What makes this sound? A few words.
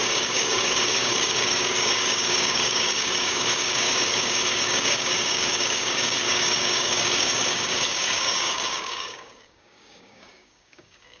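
lathe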